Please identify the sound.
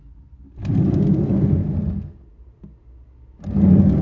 Sound effects > Objects / House appliances
With the recorder inside the drawer, sleek pulling and pushing it 3 times as smoothly as possible. Recorded with Zoom H2.